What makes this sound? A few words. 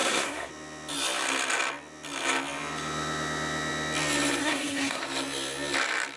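wood lathe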